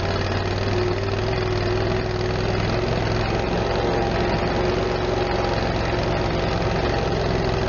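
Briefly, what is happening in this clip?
Skid steer engine running steadily as the machine drives, heard from inside the open cab.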